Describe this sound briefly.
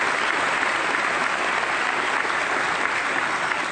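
Large audience applauding steadily, many people clapping at once.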